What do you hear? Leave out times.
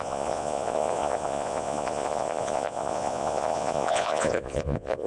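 Water churned by a swimmer, heard through a camera held underwater.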